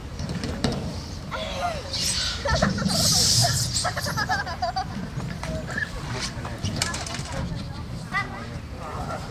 Sat., 30.08.2008, 17:00
children, playground slide, arab men gaming
Berlin, 30 August